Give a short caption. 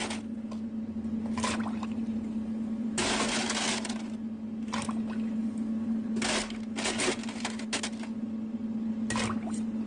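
Electric pot (電鍋) steaming as it cooks, giving irregular bursts of steam hiss and sputter over a steady low hum.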